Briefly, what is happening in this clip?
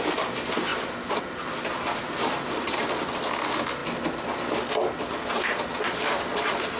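Padded fabric frame cover being rubbed and tugged along a bicycle frame tube, with a rustling, scuffing sound and scattered small clicks from the frame parts and cables being handled. A few sharper clicks stand out.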